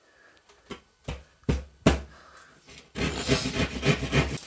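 Keyhole saw cutting drywall at the edge of a ceiling hole: a few sharp knocks, then about a second and a half of quick rasping saw strokes.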